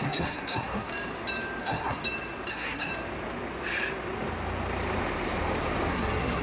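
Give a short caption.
Korail 311000-series electric train's wheels clacking over the rail joints as its last cars pass, the clacks fading as it pulls away.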